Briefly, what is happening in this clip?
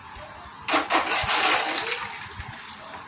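Long-handled hoe scraping wet cow dung across a cement floor.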